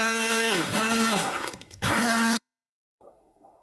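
Hand-held stick blender motor whining as it purées chunks of tomato. Its pitch dips and recovers about a second in as the blade bogs down in the tomato. It runs in two bursts, a long one and a short one, then cuts off.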